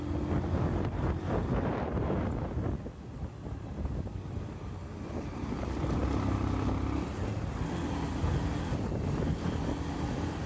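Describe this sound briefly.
Motorcycle on the move: engine running under steady wind rush on the microphone.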